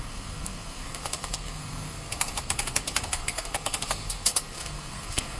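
Computer keyboard being typed on in short, irregular runs of keystrokes, busiest in the middle, over a faint low hum.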